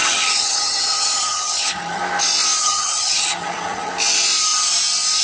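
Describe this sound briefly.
Benchtop disc sander running with a rusty steel meat cleaver pressed against its sanding disc: a steady gritty hiss of steel being ground, over the motor's hum.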